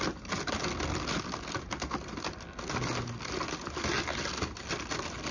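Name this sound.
squeaky toy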